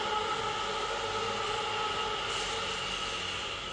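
Steady, monster-like mechanical drone, several held tones over a low hum, from an LENR reactor running during its excess-heat process, as the on-site explanation has it.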